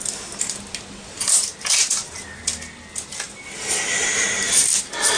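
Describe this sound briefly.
Dry, papery onion skin being peeled off by hand: a run of irregular crackles and rustles.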